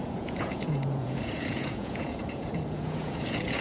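Spinning fishing reel being cranked, a mechanical whirring with faint clicks that comes and goes, over a steady low background noise.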